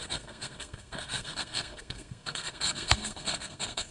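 Felt-tip marker writing a word on paper: faint, quick scratchy strokes as the letters are drawn.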